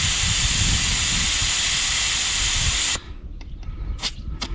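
Air hissing out of a Jeep tire's valve stem as the tire is aired down by hand, a loud steady hiss that cuts off suddenly about three seconds in, followed by two short clicks.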